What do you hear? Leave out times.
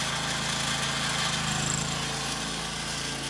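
2003 John Deere X485 garden tractor's 25-horsepower liquid-cooled, fuel-injected Kawasaki V-twin engine, just started and running steadily.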